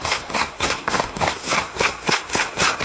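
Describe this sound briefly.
Fresh grated coconut being chewed.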